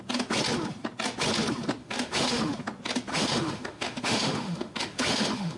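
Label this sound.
recoil starter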